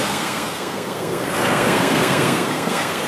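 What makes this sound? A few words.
ocean waves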